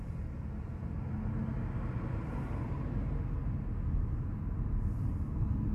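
Car cabin noise while driving: a steady low road and tyre rumble that grows slightly louder toward the end.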